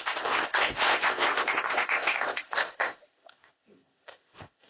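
Small room audience applauding for about three seconds, the clapping stopping abruptly, followed by a few faint scattered clicks.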